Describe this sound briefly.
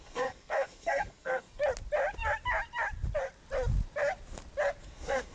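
Scent hound baying in a fast run of repeated barks, some drawn out and wavering in pitch: a hound giving tongue while working a hare's trail. A few low thumps sound underneath.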